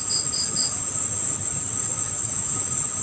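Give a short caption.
Steady high-pitched insect drone.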